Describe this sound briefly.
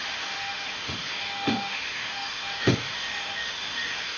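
Cordless stick vacuum cleaner running with a steady hum and whine as it is pushed over a floor mat.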